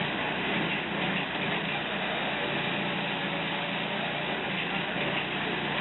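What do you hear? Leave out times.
Multitek firewood processor running steadily, its engine and hydraulics working.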